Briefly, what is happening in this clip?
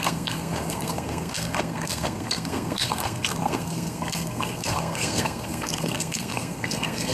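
Close-miked chewing of chicken biryani, two people eating rice by hand, heard as a run of small wet mouth clicks and smacks, with a faint steady hum underneath.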